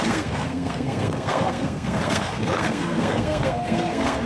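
Water swishing and splashing along a sailboat's hull as it sails, rising in irregular surges about a second apart, with wind noise.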